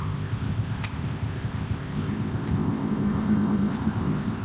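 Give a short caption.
Steady outdoor background noise: a low rumble under a constant high-pitched hiss, with a few faint short chirps.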